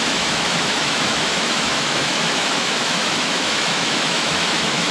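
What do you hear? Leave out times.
Minoo Falls, a tall waterfall, pouring steadily into its plunge pool: a constant, even rushing hiss of falling water.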